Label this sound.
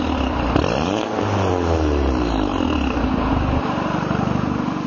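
car exhaust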